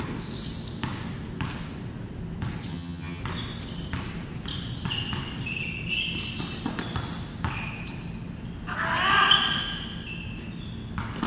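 Basketball dribbling and bouncing on a hardwood-type court floor, with sneakers squeaking and players' voices, one louder call about nine seconds in.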